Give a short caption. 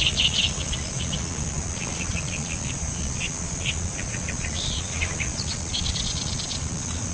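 A steady high-pitched insect trill with short, rapid chirping phrases coming and going, over a low background rumble.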